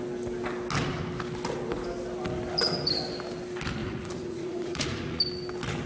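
Basketball bouncing and thudding on a hardwood gym floor at an uneven pace, with short high sneaker squeaks about two and a half seconds in and again near the end, over a steady hum.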